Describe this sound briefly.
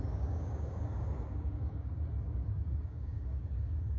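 Deep, steady low rumble of the projection show's soundtrack through loudspeakers.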